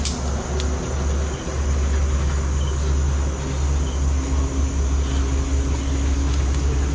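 Crickets and other insects chirring steadily, over a strong low rumble, with two sharp clicks about half a second and half a second in.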